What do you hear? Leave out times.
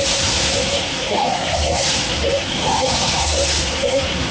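Outdoor wildlife ambience.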